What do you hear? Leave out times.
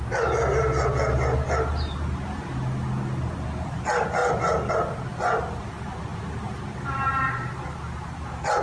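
German shepherds barking in four bouts of several quick barks each, over a steady low rumble. They are barking at nothing, with nobody on the street.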